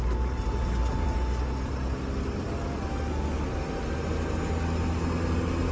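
Bus engine running with a steady, loud low rumble of engine and road noise, as heard from inside the moving bus.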